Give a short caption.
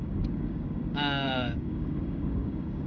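Steady low rumble of road and engine noise inside a moving car's cabin.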